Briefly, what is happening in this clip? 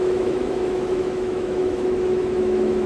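Commuter river ferry's engines running with a steady hum on one constant pitch, over a bed of noise.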